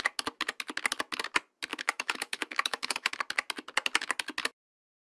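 Rapid typing on keys, about nine clicks a second, with a brief break about one and a half seconds in; it stops abruptly about a second before the end.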